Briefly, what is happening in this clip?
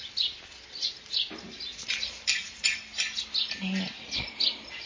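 Small birds chirping repeatedly.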